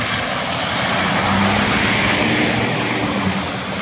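Chevrolet pickup truck driving past through standing floodwater, its tyres hissing and spraying through the water over the engine hum. The sound swells as the truck passes close, then fades away.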